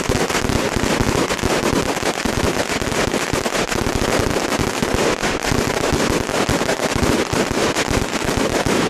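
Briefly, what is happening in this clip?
Strings of firecrackers going off in a dense, unbroken crackle of rapid bangs that stays equally loud throughout.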